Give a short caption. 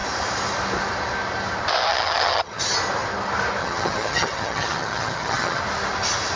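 Norfolk Southern freight train rolling past: a steady noise of the cars running on the rails.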